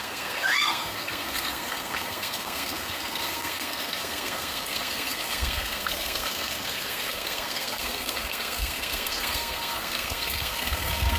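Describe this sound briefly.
Steady trickle of water running into a swimming pool, circulated by a solar-powered pool pump.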